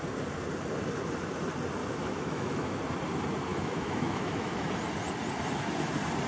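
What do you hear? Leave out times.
Steady rushing of a small river's waterfall and cascades, white water pouring over rock ledges into a pool, an even unbroken roar of water.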